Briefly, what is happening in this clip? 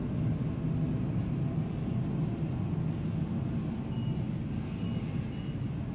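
Trak DPM CNC bed mill running with a steady low hum while its head is driven along the Z axis.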